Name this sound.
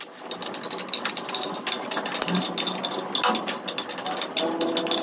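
spoon on glass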